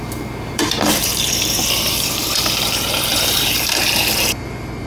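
Water running and filling a container, starting with a couple of sharp clicks about half a second in and cutting off suddenly near the end, over a low steady hum.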